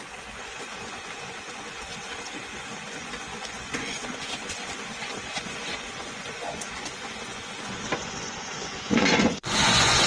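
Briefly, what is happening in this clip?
Coconut-milk fish stew boiling hard in a wok, a loud steady bubbling hiss.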